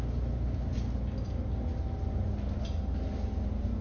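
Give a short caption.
Steady, loud drone of the aircraft carrier's interior machinery and ventilation, a low hum with several steady tones, with a few faint knocks of footsteps on the steel deck.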